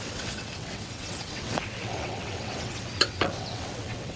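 Light clicks and taps of metal utensils and a metal pie-iron sandwich maker as bread and butter slices are laid into it. There is a soft tap about one and a half seconds in, and two sharp clinks close together about three seconds in are the loudest sounds.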